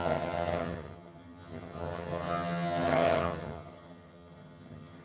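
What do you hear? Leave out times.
An engine running.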